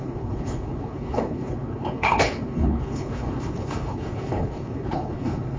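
Scattered light clinks and knocks of kitchen handling out of view, the loudest cluster about two seconds in, over a steady low hum.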